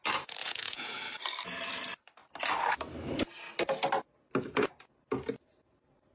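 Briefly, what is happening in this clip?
Clear plastic organizer bins and toiletries being handled: quick runs of taps and clicks as items are set into and against acrylic bins, and stretches of crinkling plastic packaging. The sounds come in short bursts cut apart by moments of dead silence.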